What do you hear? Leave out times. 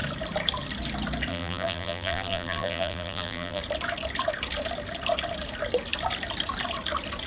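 Steady trickling and bubbling of aquarium water, full of tiny drips and pops, with a faint low hum underneath.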